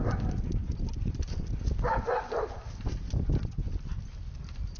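Low rumble with rattling clicks from a bicycle rolling along a concrete sidewalk while a leashed dog trots beside it. A short pitched squeal comes about two seconds in.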